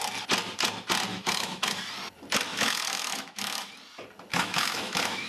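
Cordless drill with a socket running in short, repeated bursts, backing out the bolts that hold a snowmobile's rear bumper and brackets.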